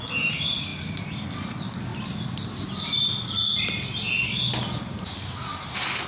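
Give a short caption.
Birds chirping and chickens clucking, with scattered sharp knocks and clicks from time to time.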